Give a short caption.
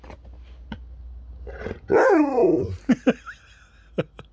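Husky vocalising.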